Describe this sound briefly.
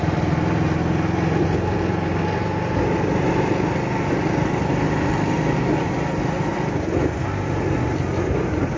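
Small motorcycle engines running steadily at cruising speed on a dirt track, heard from a moving motorcycle, with road noise.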